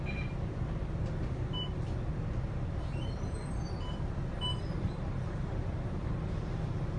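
Interior running noise of a Volvo B9TL double-decker bus: a steady low rumble from the engine and drivetrain, with a couple of faint, short high ticks.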